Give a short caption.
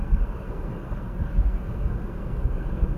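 Steady low rumble of a car driving on a snow-covered road, heard from inside the cabin: tyre and engine noise with uneven swells.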